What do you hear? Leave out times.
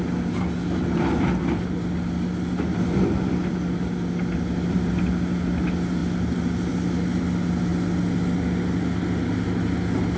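Hidromek HMK 230LC H4 excavator's diesel engine running steadily as it digs, with scattered scrapes and clatter from the bucket working the soil.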